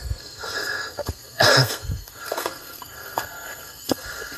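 Footsteps crunching through dry leaf litter at a walking pace, under a steady high insect drone. About one and a half seconds in, a person coughs once, loudly.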